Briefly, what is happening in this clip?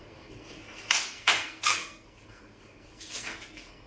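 Handling noises from unpacking a folding bicycle: packing material being pulled off the frame and parts being moved, heard as about a dozen scattered short rustles, clicks and knocks.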